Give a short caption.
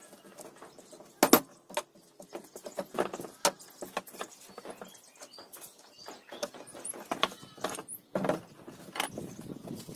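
A hammer strikes a wood chisel cut into a wooden door frame, in quick runs of sharp taps.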